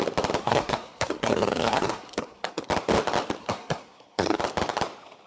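Consumer firework cakes (Raccoon Strobing Willow 200-gram cakes) chained into a 300-shot barrage, firing a rapid, dense volley of shots and aerial breaks. The volley thins out after a couple of seconds into scattered single shots, with a last pair of shots near the end as the barrage finishes.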